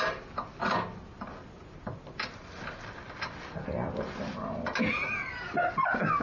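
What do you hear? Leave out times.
Irregular clicks and knocks of metal parts and fasteners being handled while a wheel is bolted onto a new portable generator's frame.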